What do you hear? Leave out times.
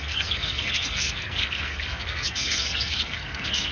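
A flock of budgerigars chattering, a dense, continuous stream of rapid chirps and warbles.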